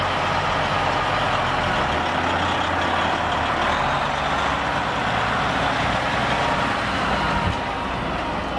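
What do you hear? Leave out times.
Kenworth T800 semi tractor's diesel engine idling steadily.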